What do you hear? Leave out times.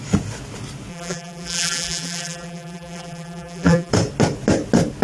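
Cardboard product box being handled: a faint slide across it.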